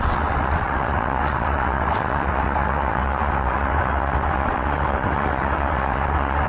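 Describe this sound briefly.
Steady low rumble and hiss of background noise.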